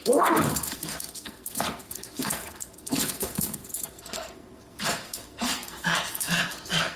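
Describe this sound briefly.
West Highland White Terrier barking in short bursts.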